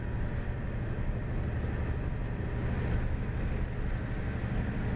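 Passenger train running along the track, heard from inside the carriage: a steady low rumble of engine and wheels.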